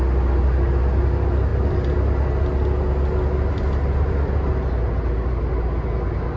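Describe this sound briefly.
Scania N94UD double-decker bus driving.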